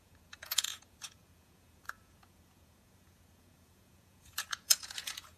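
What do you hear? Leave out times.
Plastic Plarail toy train cars being handled.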